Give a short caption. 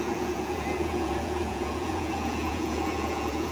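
Wheat thresher running steadily under load as sheaves of wheat are fed into it: a continuous mechanical rattle and rush over a constant low engine hum.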